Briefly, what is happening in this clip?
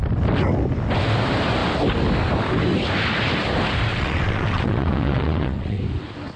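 Wind buffeting the camera's microphone during flight under an open parachute canopy.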